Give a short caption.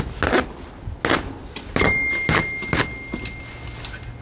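Scattered clicks, clinks and knocks of hand work on a steel door jamb and its flashing tape.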